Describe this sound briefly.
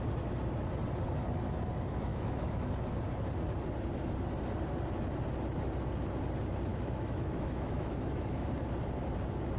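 Steady drone of a semi-truck's diesel engine and road noise inside the cab while cruising on the highway.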